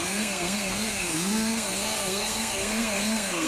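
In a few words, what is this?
chainsaw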